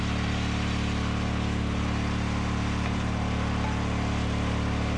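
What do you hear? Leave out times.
Small gasoline engine of a hydraulic log splitter running steadily at idle, its pitch unchanging throughout.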